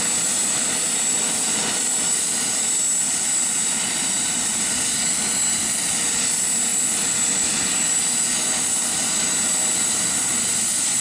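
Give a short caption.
Eurocopter AS365 Dauphin air-ambulance helicopter idling on the ground with its rotors turning: a steady high turbine whine over heavy rotor and engine noise.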